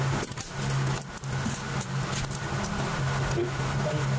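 A vehicle engine running steadily with a low hum over a constant noisy background, with a few light metallic clicks from pliers working the drum-brake shoe hardware.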